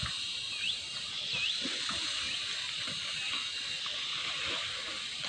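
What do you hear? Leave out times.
Steady high-pitched chorus of insects, with scattered rustling and brushing of leafy plants as someone moves through tall weeds.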